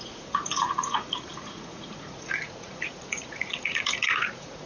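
Milk tea poured from a glass teapot into a mug, a thin stream splashing and trickling into the tea in two spells, the second one louder.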